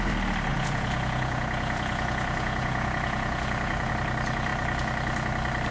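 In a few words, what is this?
tractor engine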